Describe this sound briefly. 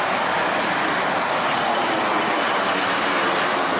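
The McDonnell Douglas MD-80 airliner's rear-mounted Pratt & Whitney JT8D turbofans run steadily as the jet comes in to land, a loud, even jet noise.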